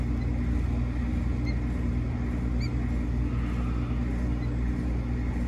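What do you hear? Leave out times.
A steady low mechanical hum, with two brief higher notes early on and faint short high chirps scattered throughout.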